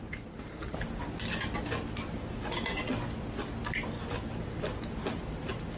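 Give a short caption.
Stainless-steel chopsticks clicking and tapping against a plate while picking up slices of tomato jeon, a scattered series of sharp clicks.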